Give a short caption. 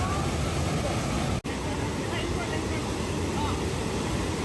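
Steady rush of a small waterfall pouring into a pool, with faint shouts and voices of people in the water.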